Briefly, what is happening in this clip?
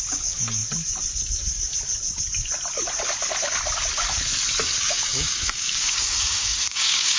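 Dried salted fish (daing) frying in hot oil.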